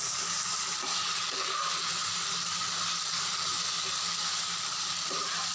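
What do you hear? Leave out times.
Fried okra and tomato-onion masala sizzling in a non-stick pan as a spatula stirs them, with a few scrapes and knocks of the spatula against the pan.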